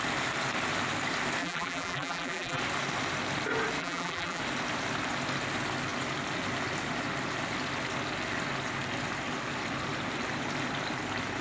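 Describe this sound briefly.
Sliced onions and tuna sizzling steadily in a frying pan.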